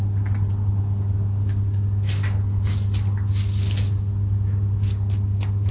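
Chickens pecking: beaks tapping on a hard surface in a scattered run of sharp clicks, with a short rustle in the middle and the loudest tap near the end, over a steady low hum.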